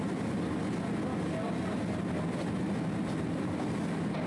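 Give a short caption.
Heavy engine drone, loud and steady with a constant low hum, filling a ferry's enclosed vehicle deck.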